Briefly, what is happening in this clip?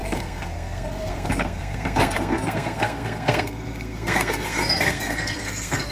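Tracked excavator's diesel engine running steadily while its steel bucket digs and scrapes into soil and roots around a tree trunk. Repeated knocks, scrapes and cracks come over the engine's hum.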